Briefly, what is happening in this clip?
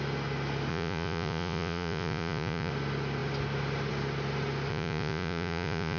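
An engine idling steadily at one even pitch, a constant low hum with fixed higher tones over it.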